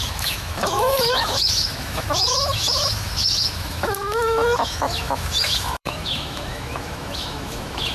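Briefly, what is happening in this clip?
Domestic hens clucking.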